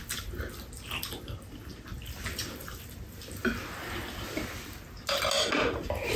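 Spoons and chopsticks clinking faintly against ceramic rice bowls as two people eat, with a few louder clinks about five and a half seconds in.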